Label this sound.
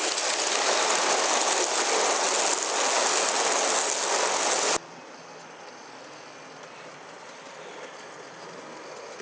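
model train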